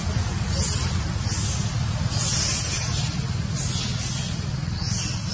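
Outdoor background noise: a steady low rumble with short hisses coming and going about once a second.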